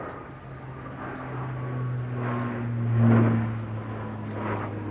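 The Alenia C-27J Spartan's twin Rolls-Royce AE 2100 turboprops and propellers drone as the transport pulls up into a steep climb. The drone swells to its loudest about three seconds in, then eases off.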